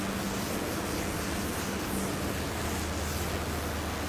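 Felt board duster rubbing across a chalkboard, a steady scrubbing hiss as the board is wiped clean.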